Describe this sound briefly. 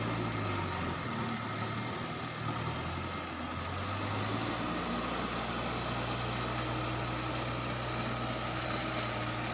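JCB backhoe loader's diesel engine working as it pushes stones, its pitch rising and falling again and again as it revs up and down.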